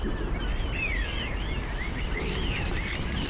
Thamesmead, UK - Birds of Southmere Park Way
Recorded with a stereo pair of DPA 4060s and a Marantz PMD661.